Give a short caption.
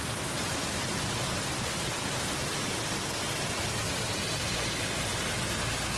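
Heavy rain falling steadily, a dense hiss.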